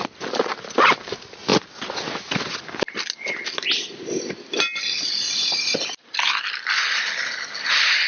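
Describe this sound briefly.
Hands-on camp cooking preparation: a run of scrapes, clicks and knocks from utensils, food and packets being handled.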